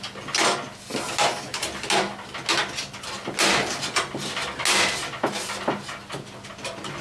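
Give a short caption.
Thin metal I/O back plate being pushed and snapped into the rear panel opening of a steel Cooler Master HAF 922 computer case: about a dozen sharp metallic clicks and knocks at irregular intervals.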